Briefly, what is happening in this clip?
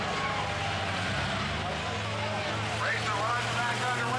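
Race car engines with their rear tyres replaced by steel-plated 'ski' rims, running and revving steadily.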